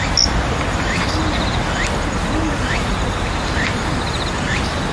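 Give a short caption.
Outdoor ambience: a steady faint hiss with short, high chirps in quick runs of three to five, repeating several times.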